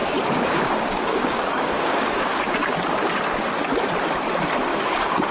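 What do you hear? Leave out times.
Mountain creek rushing over rocks close by, a loud, steady water noise, with occasional short sharp knocks.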